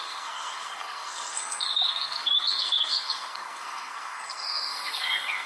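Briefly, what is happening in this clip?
Wild birds chirping and singing in short phrases, over a faint steady background hiss. A few sharp crunches come in between as a boxer dog bites into a whole cucumber.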